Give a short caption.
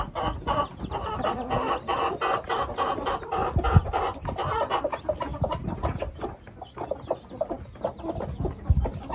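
A flock of chickens clucking and calling while they forage. It is a continuous stream of short, overlapping clucks.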